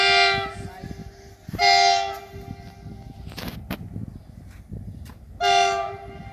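Air horn of an approaching train hauled by two WDG4G diesel locomotives, sounding three blasts: a long one at the start, a second soon after, and a third about five and a half seconds in.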